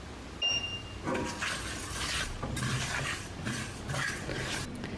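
Silicone spatula stirring and scraping sesame seeds around a dry nonstick wok in repeated strokes as the seeds toast without oil. About half a second in there is a sharp knock followed by a brief high ringing tone.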